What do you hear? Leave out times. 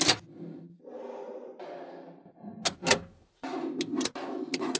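Small magnetic balls clicking as they snap together and are pressed into slabs, a series of sharp separate clicks.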